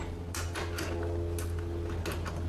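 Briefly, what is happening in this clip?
A hand wrench loosening the oil filter cover bolts on an ATV's aluminium engine case, giving scattered light metal clicks and taps. A steady low hum runs underneath.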